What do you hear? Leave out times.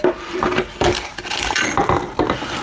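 Hands handling the painted wooden parts of a Mainstays kids' porch rocker, the curved rocker runner and the frame: irregular clicks, taps and light knocks, a few with a short woody ring.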